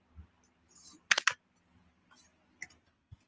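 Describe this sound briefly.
Irregular light clicks and taps from hands handling or tapping something close to the microphone, with a few dull thumps.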